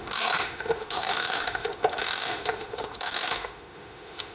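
Hand ratchet on a long extension clicking in four quick spells of ratcheting as a coil-pack bolt on the engine is backed out.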